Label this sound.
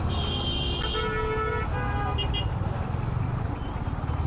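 vehicle horn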